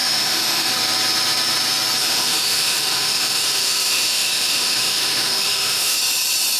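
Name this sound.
power tool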